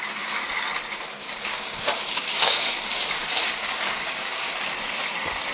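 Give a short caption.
Battery-powered Trackmaster Thomas toy engine running on plastic track: its small motor and gears whine steadily, with a few clicks and knocks from the wheels and track. The wheels are getting poor traction on the plastic track.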